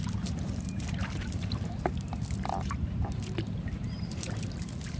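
Water splashing and dripping around a wet cast net as fish are picked out of it by hand in shallow water, in short irregular splashes and drips over a steady low rumble.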